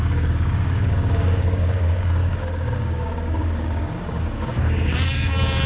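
Steady low rumble of a car driving. About four and a half seconds in, a held high-pitched tone with several overtones joins it.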